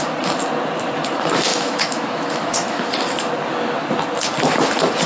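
A package being opened by hand: scattered crinkles, rustles and clicks of packaging, busiest and loudest a little before the end, over a faint steady hum.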